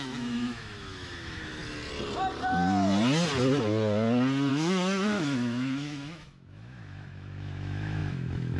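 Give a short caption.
Youth dirt bikes riding past one after another, engines revving up and down as the riders work the throttle and shift.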